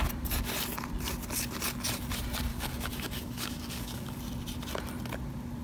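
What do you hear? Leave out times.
Plastic spoon digging into a bowl of cornstarch powder and chunks.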